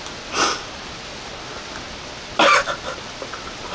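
A single sharp, muffled cough through a mouthful of marshmallows, about two and a half seconds in, after a fainter short huff near the start.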